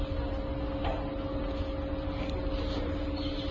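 Steady mechanical hum with two constant tones over a low rumble, with faint voices in the background.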